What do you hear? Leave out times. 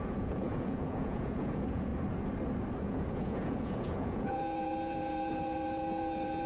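Steady running noise of a train heard from the driver's cab.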